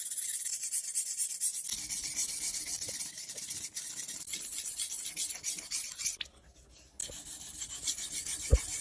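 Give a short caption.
Steel blade of a yanagiba, a single-bevel Japanese knife, scraping back and forth over a whetstone in quick sharpening strokes. The blade is laid flat and lifted slightly to hone its micro bevel.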